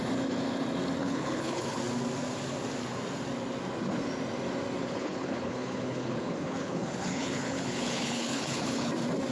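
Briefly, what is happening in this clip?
Hyundai crawler excavator's diesel engine running steadily under load.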